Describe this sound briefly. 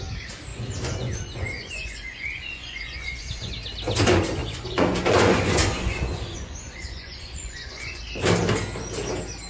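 Small birds chirping over outdoor background noise.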